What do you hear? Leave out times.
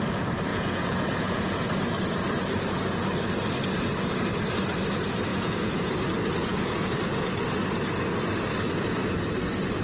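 Yanmar AW82V combine harvester running steadily as it cuts rice: its diesel engine and threshing machinery working together under load.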